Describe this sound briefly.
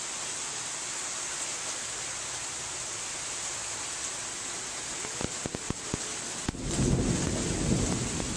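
Steady rain hissing, with scattered small drip ticks.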